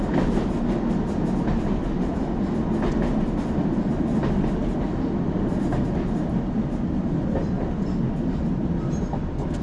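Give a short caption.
Steady rumble of a Class 156 diesel multiple unit heard from inside the carriage, wheels running on the rails as the train slows into a station.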